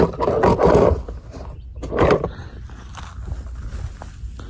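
Hands working on a round hay bale: a red plastic tub is shifted and a toy car set down in the straw, giving a quick cluster of crackles and knocks in the first second, one more crackle about two seconds in, then faint rustling.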